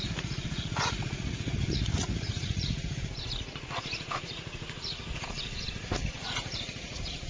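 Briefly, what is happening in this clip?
A large kitchen knife chopping red cabbage on a wooden board.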